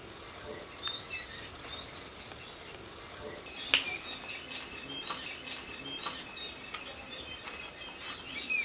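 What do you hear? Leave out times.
A steady high-pitched insect drone with scattered bird chirps, and now and then a sharp click.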